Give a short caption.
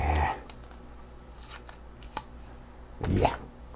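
Fingers picking and prying at the plastic housing of a cheap LED flashlight: scratchy rustling and scraping, a few sharp clicks, and a couple of duller knocks as the piece is turned in the hands.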